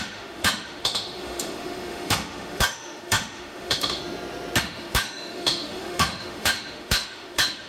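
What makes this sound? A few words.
hammer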